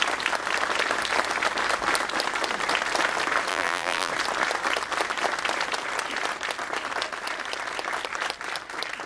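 Crowd applauding, easing off slightly near the end.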